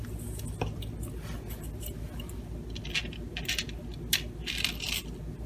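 Light clicks and short scratchy rustles of hands handling 3D-printed plastic parts, pressing a printed spring into its channel in the plastic box base, busiest in the second half. A steady low hum runs underneath.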